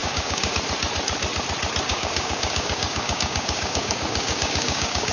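Single-cylinder 'Peter' diesel engine running a tubewell pump, a steady rapid chugging of about eight beats a second, over water gushing from the pipe and splashing into the tank.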